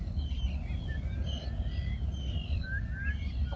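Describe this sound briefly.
Many birds calling, with short scattered chirps and whistles overlapping throughout, over a steady low rumble.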